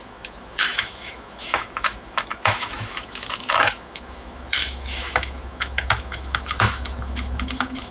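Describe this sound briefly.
Irregular small sharp clicks and taps of a screwdriver working the screws out of a laptop's bottom cover, one screw after another.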